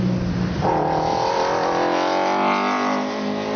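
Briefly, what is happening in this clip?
BMW E30 M3 DTM race car's S14 four-cylinder engine running hard at high revs.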